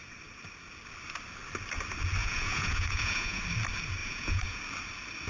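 Whitewater rushing and splashing around a kayak running a river drop, heard through a helmet camera. From about one and a half seconds in, water surges against the boat and camera in low rumbling buffets with several sharp knocks, loudest near the middle, then eases back to a steady rush.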